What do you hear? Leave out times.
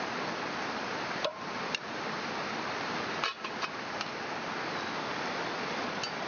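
Steady rushing noise of running water, with a few brief knocks.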